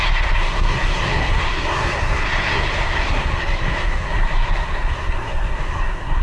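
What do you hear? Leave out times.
Wind buffeting an action camera's microphone on a moving bicycle, a steady rushing with heavy low rumble, mixed with the tyres rolling on asphalt.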